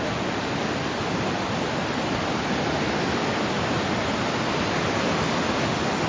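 Steady rush of white water from the Iguazú River's falls and rapids, an even, unbroken hiss with no change in level.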